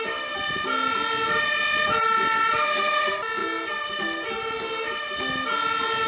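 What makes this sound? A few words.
fire truck siren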